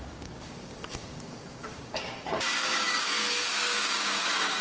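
A few faint taps, then, about two and a half seconds in, a cutoff wheel starts grinding steadily through a steel truck frame rail, a hissing grind with a faint steady tone, cutting out the opening for a frame C-notch.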